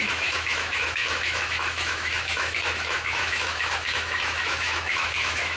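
Ice cubes rattling hard inside a rose-gold metal cocktail shaker, shaken vigorously in a rapid, steady rhythm to chill and mix a cocktail.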